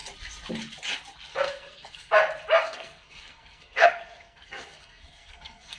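A dog barking: a run of about six short, high-pitched barks, the loudest about two and three and a half seconds in.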